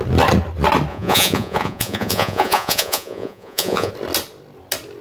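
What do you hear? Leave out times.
Two Beyblade Burst spinning tops battling in a plastic stadium.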